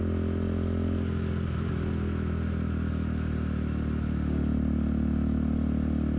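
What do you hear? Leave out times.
A KTM RC 390's single-cylinder engine running under way, its revs slowly rising and easing.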